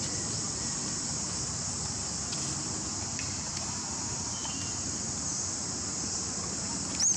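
Steady high-pitched drone of an insect chorus. Near the end, a few short, high, wavering calls stand out above it.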